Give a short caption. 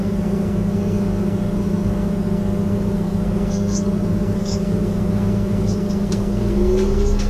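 A bus engine idling steadily, heard from inside the bus while it waits at red traffic lights.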